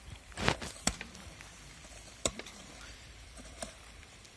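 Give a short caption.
Shovels scraping and knocking in wet soil and gravel as the edges of a plastic pitch cover are weighed down: a few scattered strikes.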